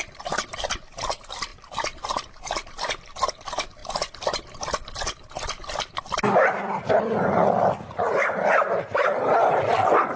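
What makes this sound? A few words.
dog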